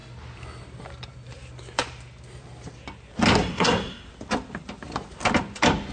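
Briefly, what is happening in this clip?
Corrugated plastic hose being handled and pushed into place against the vehicle.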